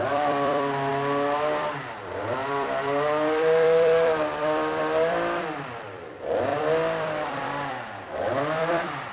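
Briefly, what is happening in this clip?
An engine revving up and down repeatedly, its pitch rising and falling in long sweeps.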